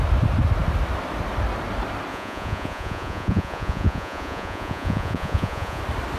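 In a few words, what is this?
wind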